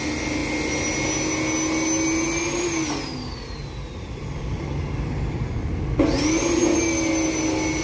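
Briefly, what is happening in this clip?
Handheld angle grinder on a steel gate frame.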